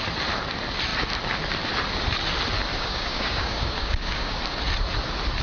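Wind buffeting an action camera's microphone as it is carried at walking pace, a steady rumbling hiss with faint rustles and ticks through it.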